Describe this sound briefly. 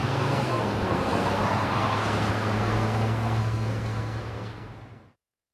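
City street traffic: a steady wash of passing vehicles with a low engine hum.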